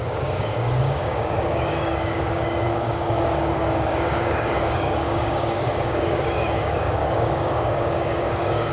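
Steady mechanical drone of a parked jet airliner and its ground equipment: a continuous low rumble with a held hum that comes in about one and a half seconds in and drops out near the end.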